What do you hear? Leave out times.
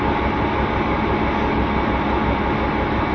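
Mercedes-Benz Conecto NGT city bus's M 936 G natural-gas engine and cooling fan running with a noisy, steady drone and a constant whine, heard from inside the cabin.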